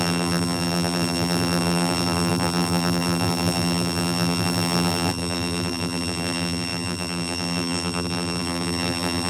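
Steady outdoor background noise: a continuous rumbling hiss with a thin, steady high-pitched whine on top.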